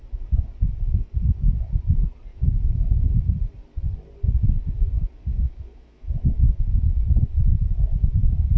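Irregular low thumps and rumble, several a second with a short lull partway through: fingers tapping on a phone's touchscreen keyboard, carried through the phone's body to its own microphone.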